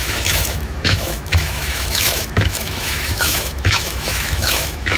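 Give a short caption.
A hand kneading soft dough in a plastic bowl.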